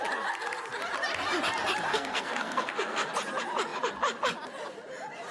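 Studio audience laughing, with scattered clapping.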